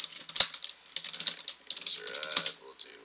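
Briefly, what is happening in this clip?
Typing on a computer keyboard: quick keystroke clicks in irregular runs.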